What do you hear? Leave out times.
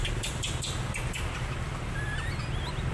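Tropical forest ambience.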